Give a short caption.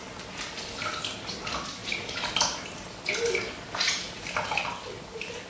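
Halved lemons squeezed by hand over a saucepan of sugar syrup: wet squelching of the fruit, with juice dripping and splashing into the syrup in a string of short, irregular bursts.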